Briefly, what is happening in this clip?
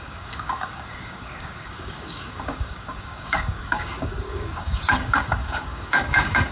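Small birds chirping: scattered short, sharp chirps.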